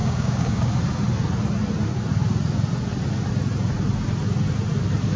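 Steady rumble and hiss of road traffic, with no single sound standing out.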